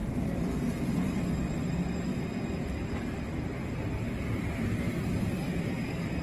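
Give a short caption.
Alstom Citadis 403 tram rolling slowly into the stop right alongside the platform: a steady low rumble of wheels on rail and running gear, with a faint steady high-pitched whine over it.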